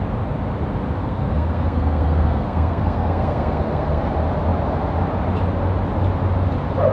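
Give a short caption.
Diesel locomotive of a V/Line passenger train running with a steady low rumble.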